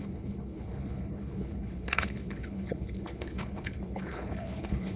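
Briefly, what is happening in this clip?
A puppy biting and chewing raw red bell pepper: irregular crisp crunches throughout.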